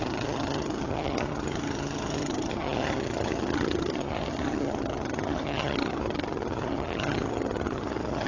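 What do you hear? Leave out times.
Handheld percussion massage gun running, its motor buzzing steadily as it is pressed against a person's lower back.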